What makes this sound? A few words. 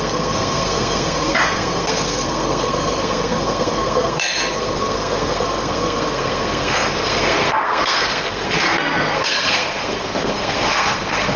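spoon and pot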